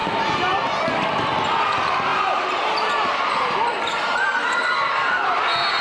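A basketball being dribbled on a hardwood gym floor, with people's voices around it.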